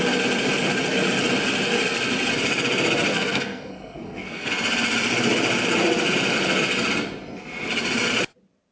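Hand chisel cutting a spinning maple blank on a JET wood lathe: a steady cutting noise of the tool shaving wood over the running lathe. It eases twice briefly where the tool comes off the cut, then cuts off suddenly near the end.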